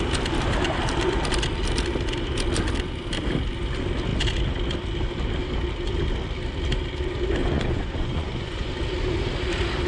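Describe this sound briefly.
Wind rumbling on the microphone during a bicycle ride along a road, over a steady mid-pitched hum.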